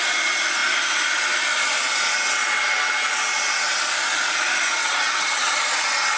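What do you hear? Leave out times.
Bissell ProHeat 2X Revolution Pet upright carpet cleaner running over carpet.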